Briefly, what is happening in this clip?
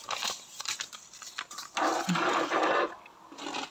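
Hands handling things on a tabletop: scattered small taps and clicks.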